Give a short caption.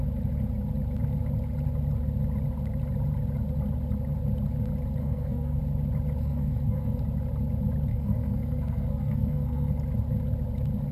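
A small motor pushing a fishing kayak drones steadily, with water and hull rumble underneath.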